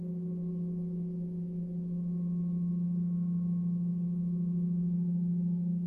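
A 36-inch cosmo gong sustaining a deep, steady hum with fainter higher tones ringing above it, slowly growing louder, with no distinct strike.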